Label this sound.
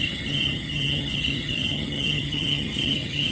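cricket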